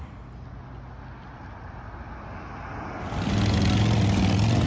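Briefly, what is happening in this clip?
Harley-Davidson V-twin motorcycles: a quiet stretch.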